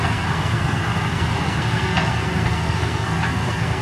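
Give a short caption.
Steady low engine hum, unchanging in pitch and level.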